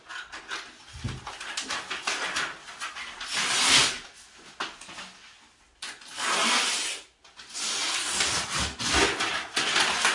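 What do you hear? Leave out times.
Scissors cutting along the outline of a paper sewing pattern, with quick crisp snips and longer stretches of paper rustling as the sheet is handled and turned.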